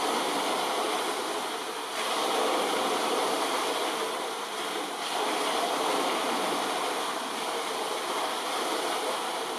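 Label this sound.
water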